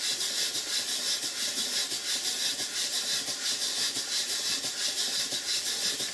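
Large horizontal stationary steam engine running on low-pressure compressed air: its exhaust beats come as a rapid, even, soft hissing chuff, quietened by a pipe fitted over the exhaust.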